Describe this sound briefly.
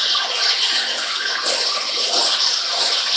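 Flood coolant splashing and hissing over a spinning workpiece as a Warner & Swasey turret lathe drills deep into its face, with a low steady hum underneath.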